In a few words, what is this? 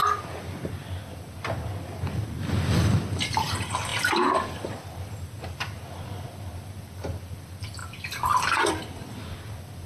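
pouring water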